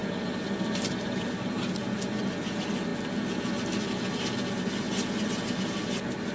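Wooden craft stick stirring and scraping two-part epoxy on a piece of cardboard: faint, irregular light scratches and clicks over a steady low hum.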